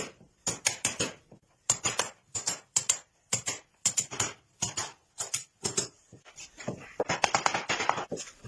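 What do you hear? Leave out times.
Hand woodworking on a bench.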